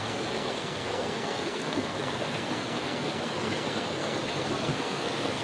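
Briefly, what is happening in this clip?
Shallow, fast mountain stream rushing over rocks: a steady, even rush of water that grows gradually louder.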